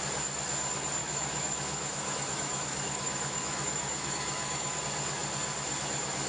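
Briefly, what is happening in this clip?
Metra MP36PH-3S diesel-electric locomotive's EMD 16-645 two-stroke diesel running at full throttle (Notch 8) while standing still: a loud, steady drone with a thin high whine over it.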